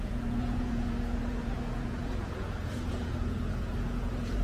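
A vehicle engine running with a steady low hum, growing louder near the end.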